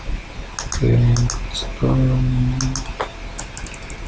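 Light clicks of keys being tapped on a computer keyboard, about ten in small clusters. They come around a man's spoken "okay" and a held hum.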